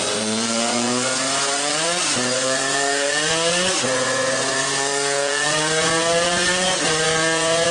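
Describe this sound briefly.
Division 1 superkart's 250cc twin-cylinder two-stroke engine at full power on a rolling-road dyno. It revs up through the gears in rising steps, each cut short by a sudden drop in pitch at the upshift.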